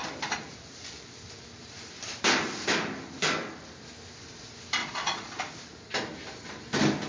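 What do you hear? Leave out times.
Metal spatula scraping and knocking against a pan as a green bean and potato stir-fry is stirred, in irregular clusters of strokes with pauses between, over a low frying sizzle.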